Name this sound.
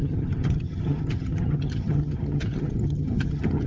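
wind, footsteps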